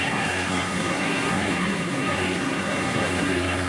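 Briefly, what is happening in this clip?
2005 John Deere 110 tractor loader backhoe's 43 hp diesel engine running steadily while the hydrostatic-drive machine is driven around.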